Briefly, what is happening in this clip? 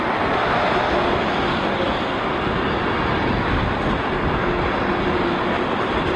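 A diesel locomotive on a freight train passing close by at speed.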